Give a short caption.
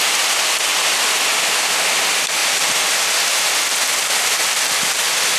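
Heavy thunderstorm downpour, a dense steady hiss of rain with wind driving it through the trees.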